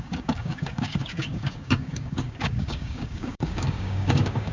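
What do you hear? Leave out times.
Handling noise in a car trunk: a hardboard floor panel and its carpet lining being pulled at and lifted.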